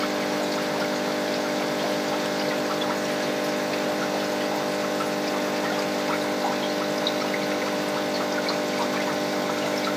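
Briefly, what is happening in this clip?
Aquarium filter running: a steady hum with water trickling and fine bubbly crackles.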